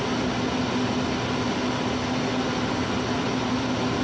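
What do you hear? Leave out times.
Steady hum of running machinery: a constant low tone over an even whir, unchanging throughout.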